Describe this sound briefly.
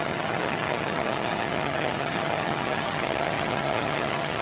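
Steady engine drone of a vineyard sprayer rig working along a row of grape vines, running at a constant speed with a steady hum.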